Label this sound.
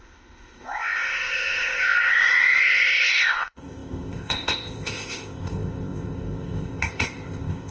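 cat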